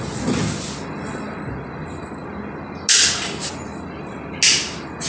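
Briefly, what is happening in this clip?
Pliers working electrical wire at a wall outlet box: handling noise.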